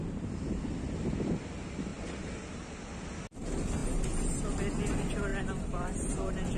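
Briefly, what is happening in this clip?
Outdoor street noise with wind buffeting the microphone.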